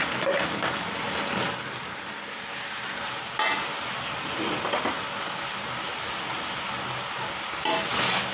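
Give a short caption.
Macaroni stir-frying in a wok: a steady sizzle, with a metal spatula scraping and knocking against the pan several times.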